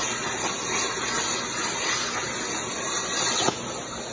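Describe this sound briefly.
CNC plasma cutter cutting steel plate.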